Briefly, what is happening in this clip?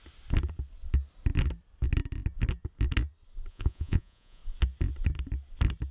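Running footsteps and gear knocking against a body-worn camera.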